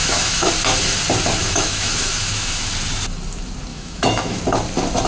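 Ground green chilies sizzling in hot tempering oil in a kadai, with a steel ladle stirring and clicking against the pan. The sizzle drops away for about a second a little past the middle, then the ladle clicks return.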